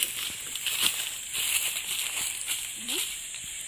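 Footsteps crackling and rustling through dry grass and fallen leaves, an uneven run of small crunches.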